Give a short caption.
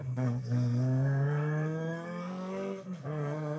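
Rally car engine under hard acceleration, its pitch dipping and rising as it shifts.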